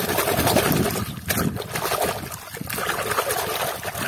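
Soapy water sloshing and splashing in a wash basin as a hand stirs and rummages through it, with short lulls in the splashing about one and a half seconds in and again near the middle.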